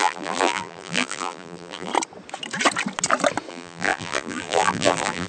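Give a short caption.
Mud volcano vent gurgling: gas bubbling up through wet mud in irregular pops and plops.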